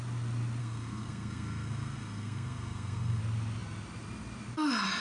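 A low, steady motor rumble that swells slightly in the middle and dies away about four and a half seconds in, followed by a brief bit of a woman's voice near the end.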